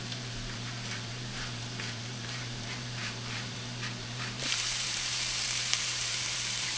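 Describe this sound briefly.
Sliced zucchini and peppers sizzling in a cast-iron skillet, over a steady low hum.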